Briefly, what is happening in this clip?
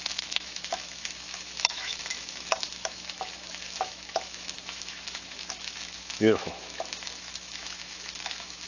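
A fork stirring coleslaw in a glass bowl.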